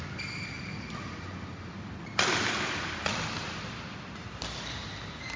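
Badminton rackets striking a shuttlecock in a rally: four sharp hits about a second apart, the first the loudest, each ringing briefly in the hall.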